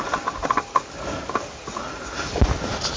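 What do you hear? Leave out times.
Small clicks and taps of a new hydraulic filter being spun onto its threaded mount by a gloved hand under a compact tractor.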